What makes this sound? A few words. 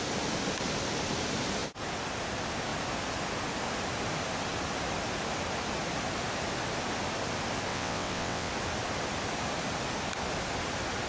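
waterfall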